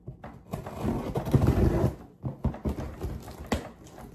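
Big cardboard shipping box being opened with scissors and its packaging handled: a loud stretch of crinkling and rustling in the first half, then scattered knocks and scrapes with one sharp click.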